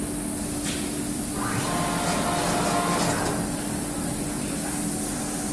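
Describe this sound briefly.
Steady machine hum and fan hiss from a running wave soldering machine line, with a constant low tone underneath.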